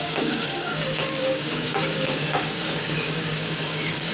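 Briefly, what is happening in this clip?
Spatula stirring potato-and-pea samosa filling in a non-stick pan.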